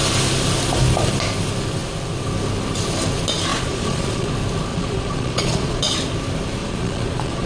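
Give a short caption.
Sliced onions and tomatoes sizzling in a kadai while a metal spoon stirs them.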